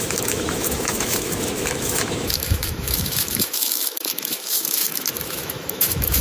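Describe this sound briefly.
Aluminium foil and snack packaging crinkling and rustling as they are handled, with many small sharp clicks.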